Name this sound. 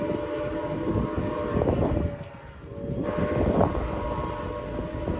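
train horn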